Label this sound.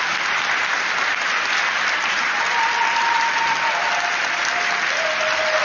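crowd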